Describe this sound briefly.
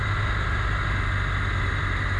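Motorcycle engine running steadily.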